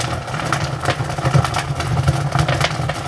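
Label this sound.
wood fire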